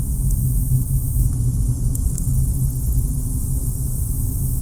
Fayette County, TX, USA - Inside Solis Ranch Pipe
Recorded inside an exposed segment of metal pipe on a Maranatz PMD661 and a pair of DPA 4060s.
Giddings, TX, USA, 6 September 2015, 13:36